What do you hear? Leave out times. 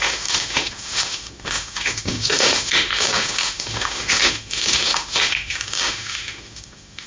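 Hands kneading and squeezing a large lump of sticky slime mixed with foam beads, making irregular wet crackles and pops.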